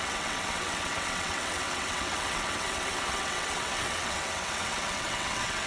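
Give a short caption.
Roomba robot vacuum running, heard from a phone riding on top of it.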